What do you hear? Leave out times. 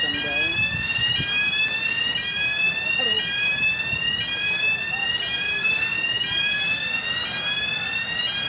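Swing bridge road-barrier warning alarm sounding a short rising tone over and over while the barriers lower across the road.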